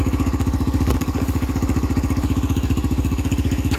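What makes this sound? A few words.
motorcycle engine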